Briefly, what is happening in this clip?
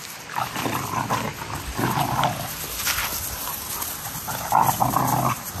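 XL American Bully puppies vocalizing in several short bouts as they play-fight with each other.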